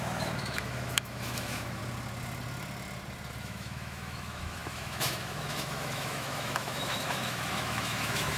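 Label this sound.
truck engine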